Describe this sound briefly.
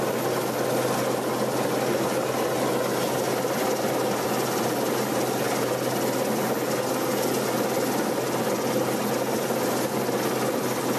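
RAF Westland Sea King rescue helicopter hovering close overhead: steady rotor and twin-turbine noise with a thin high whine.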